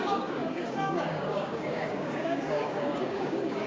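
Indistinct chatter of several people's voices in a large hall, with no words standing out.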